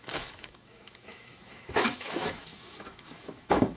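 Cardboard shipping box and plastic-bagged hoodies being handled: a few short rustling, scraping bursts, the loudest about two seconds in and just before the end.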